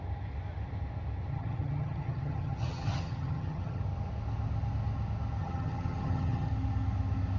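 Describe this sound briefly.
Norfolk Southern intermodal freight train rolling past.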